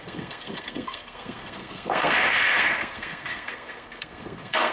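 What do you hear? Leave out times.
Steam-locomotive yard sounds.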